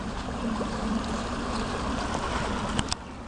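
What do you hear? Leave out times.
Pirita River rushing steadily over a shallow, stony riffle. The sound breaks off and resumes abruptly several times, and there are a few sharp knocks.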